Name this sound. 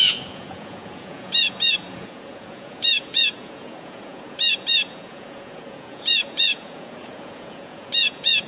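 blue jay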